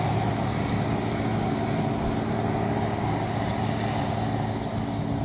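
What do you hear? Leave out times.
John Deere self-propelled forage harvester chopping maize, with a tractor's engine running alongside: a dense, steady machinery drone.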